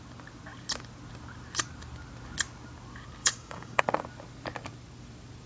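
Small plastic Littlest Pet Shop toy figures being handled, making a run of sharp clicks and taps about one a second, with a quick cluster about three and a half seconds in, over a faint steady hum.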